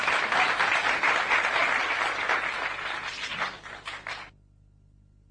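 Audience applauding, thinning out and then cut off abruptly about four seconds in, leaving only a faint low hum.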